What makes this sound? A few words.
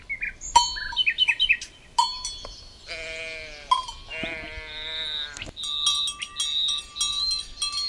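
livestock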